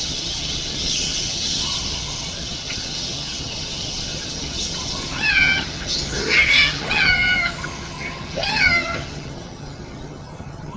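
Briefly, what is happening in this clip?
A steady high-pitched night-insect drone.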